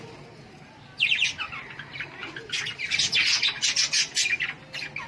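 Budgerigars chirping and chattering, a quick run of high chirps beginning about a second in after a short lull.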